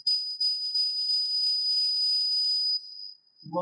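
A high-pitched whistle with a hiss: one short puff, then held steadily for nearly three seconds before dropping to a faint tone.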